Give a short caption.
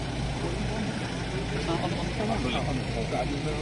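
Toyota Innova MPV's engine running as the car moves slowly at low speed, a steady low rumble.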